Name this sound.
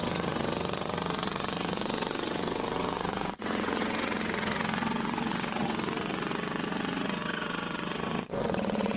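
riding mower engine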